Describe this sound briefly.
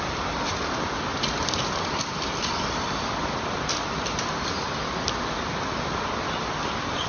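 Small toy helicopter's electric rotor motor whining.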